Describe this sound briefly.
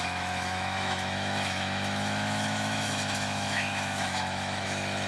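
A small engine running steadily, its pitch rising and falling a little.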